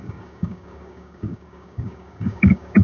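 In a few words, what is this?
handling noise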